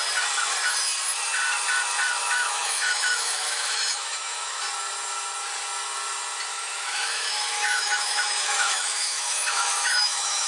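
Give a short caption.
Band saw ripping a long wooden board lengthwise: steady cutting noise that swells and eases as the board is fed through, with a higher whine coming and going.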